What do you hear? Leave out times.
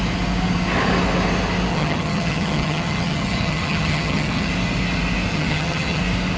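Industrial ambience of a shipyard building hall.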